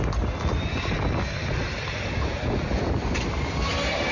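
Wind buffeting the microphone over the steady noise of city street traffic.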